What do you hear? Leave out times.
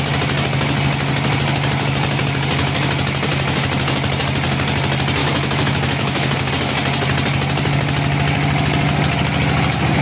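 Band sawmill running steadily with its blade cutting a slab from a log, a continuous hum with a rapid rattle.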